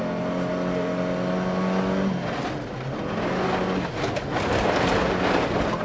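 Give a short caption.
Volvo 240 rally car heard from inside the cabin at speed on a gravel stage. The engine pulls with its pitch slowly rising.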